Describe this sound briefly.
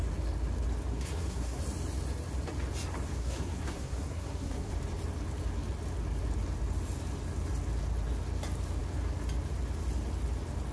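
Hamburgers sizzling faintly on a griddle over a steady low rumble, with a few light clicks of a metal spatula.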